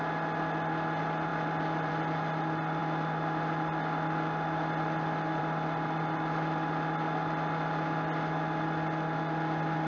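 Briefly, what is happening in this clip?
Motorcycle engine running at a steady highway cruise over a rush of wind and road noise, recorded by a cheap action camera mounted on the bike.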